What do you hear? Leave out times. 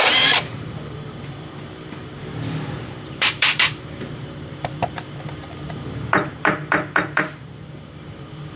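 Cordless impact wrench on engine bolts.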